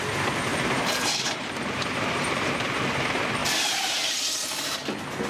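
Machinery running with a steady low rumble and repeated bursts of hissing, the longest about three and a half seconds in.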